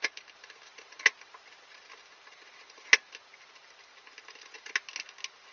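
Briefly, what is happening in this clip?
Irregular sharp clicks and taps of fingers handling a small circuit module on a preamplifier's printed circuit board, pressing and working it into place.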